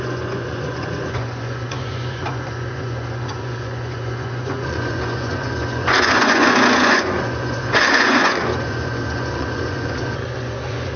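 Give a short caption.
Drill press motor running with a steady hum, its bit boring through the steel rim channel into the wooden felloe of a buggy wheel.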